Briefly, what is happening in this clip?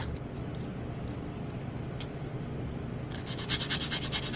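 A 180-grit hand nail file rubbed quickly back and forth over an acrylic-covered embossed nail tip, making a scratchy rasp.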